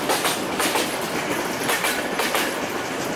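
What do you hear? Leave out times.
Loaded container flat wagons of a freight train rolling past close by on metre-gauge track, their wheels clacking over the rail joints.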